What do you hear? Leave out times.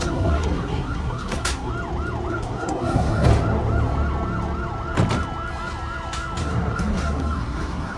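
Ambulance siren sounding a fast yelp.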